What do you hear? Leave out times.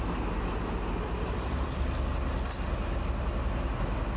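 Diesel locomotive engine running steadily at idle, a continuous low drone.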